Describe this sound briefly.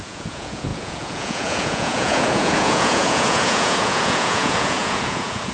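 Sea waves washing up a white coral-sand beach.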